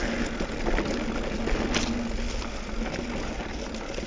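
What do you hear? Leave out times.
Mountain bike riding over a dirt trail: tyres rolling over the ground and the bike rattling over bumps, with scattered sharp knocks.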